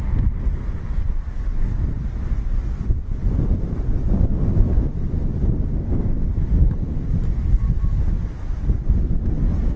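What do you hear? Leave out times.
Wind buffeting the microphone: a heavy, gusting low rumble.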